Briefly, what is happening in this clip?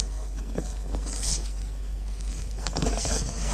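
Rustling and scraping of a backpack's nylon fabric and insulated pocket lining being handled, with scattered light taps, over a faint steady low hum.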